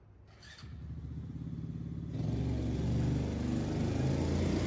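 125cc ATV engine running under throttle as the quad is ridden toward the microphone, its carburetor freshly swapped. The sound grows louder about a second in, jumps louder again past two seconds, then holds steady.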